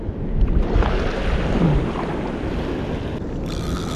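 Small waves washing over the sand at the shoreline, with wind buffeting the microphone.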